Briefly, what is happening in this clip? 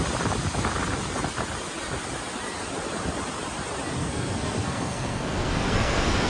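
Falling water of the Bridal Veil Falls crashing onto the rocks and whitewater at close range.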